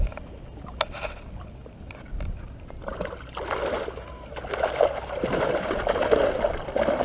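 Water splashing and sloshing as a keepnet full of fish is worked through the shallows at the lake's edge, with a light knock about half a second in and the splashing building from about two and a half seconds in.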